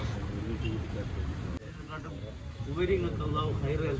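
A man speaking tearfully, his voice rising and falling, over a steady low rumble; the sound breaks off abruptly about two seconds in and the voice resumes, louder, near the end.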